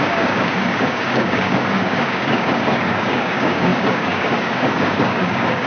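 Large crowd applauding: a steady, dense wash of clapping.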